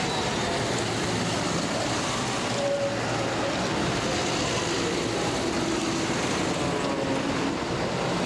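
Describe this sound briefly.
Large farm tractors driving past one after another, their diesel engines running with a steady drone over tyre noise. A blue New Holland goes by first and the next tractor follows close behind.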